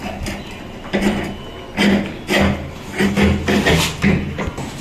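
Bathroom door lever handle and latch being worked by hand as the handle is fitted: a series of short metallic clicks and rubbing knocks against the door, some coming in quick succession in the middle.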